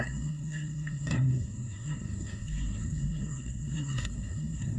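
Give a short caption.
A few short clicks and knocks as a motorcycle fuel tank and its hose fitting are handled and set back in place.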